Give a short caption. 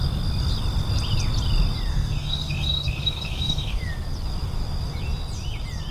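Many birds chirping and calling over a steady high-pitched whine and a low rumble.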